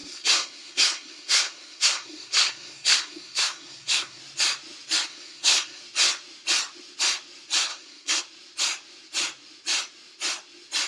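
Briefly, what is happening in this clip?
A man doing breath of fire (kapalabhati).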